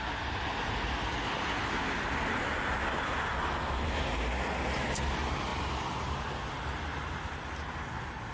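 A passing vehicle on the street: its tyre and engine noise swells to a peak midway and then fades away, with one brief sharp click about four and a half seconds in.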